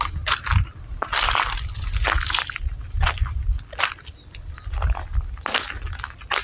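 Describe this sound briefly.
Footsteps crunching irregularly through grass and dry leaf litter. A steady high insect trill runs behind them.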